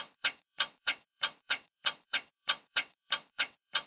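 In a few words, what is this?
clock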